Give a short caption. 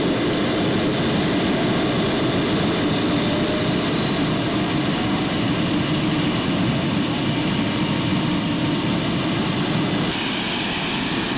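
Twin JetCat P120 model jet turbines of a large RC BAe 146 running on the ground: a loud, steady rush with a high whine that rises slightly in pitch.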